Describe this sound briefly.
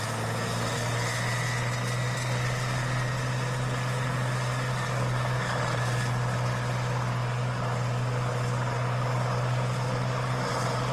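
John Deere pulling tractor's turbocharged diesel engine running flat out at a steady high speed while the tractor stands still.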